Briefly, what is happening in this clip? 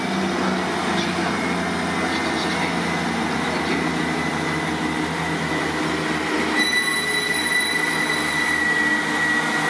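ScotRail diesel multiple unit moving through a station, its engine running and wheels rolling.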